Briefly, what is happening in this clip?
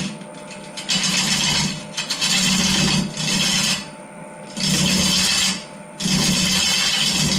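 Carbide turning tool cutting into a spinning box elder blank on a wood lathe.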